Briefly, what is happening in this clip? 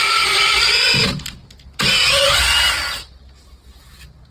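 Power drill running in bursts.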